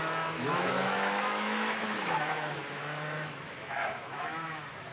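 Honda Civic hatchback's engine revving hard, its pitch climbing and then dropping about two seconds in. The tyres squeal through tight turns near the start and again about four seconds in.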